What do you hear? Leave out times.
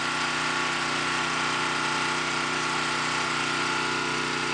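An engine running steadily at idle: a constant hum with several fixed tones that does not change.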